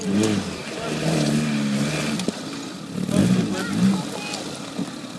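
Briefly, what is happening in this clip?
Small off-road 4x4 engine revving up and down in uneven spurts as it crawls up a rocky slope, with people talking over it.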